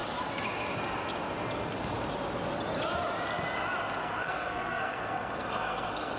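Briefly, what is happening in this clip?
A basketball dribbled and bouncing on a hardwood gym court during play, with people's voices calling out across the court throughout.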